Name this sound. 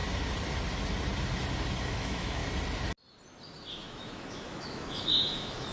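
birds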